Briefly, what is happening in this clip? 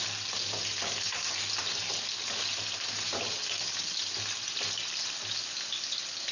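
Cubed carrots and potatoes frying in very hot oil in a nonstick pan.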